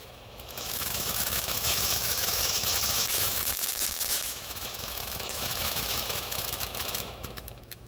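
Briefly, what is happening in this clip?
Showtime Fireworks Funky Fountain, a consumer ground fountain firework, spraying sparks with a steady hiss broken by several loud spells of crackling.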